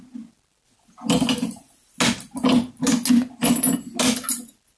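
A string of light metallic clicks and taps from hands adjusting a rifle sizing die on a single-stage reloading press: two short clicks about a second in, then a quick irregular run of about a dozen more.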